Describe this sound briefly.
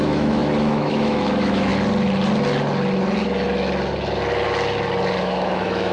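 The two Pratt & Whitney R-1830 Twin Wasp radial engines of a Consolidated PBY-5A Catalina running at high power with a steady propeller drone, on the takeoff run and lift-off.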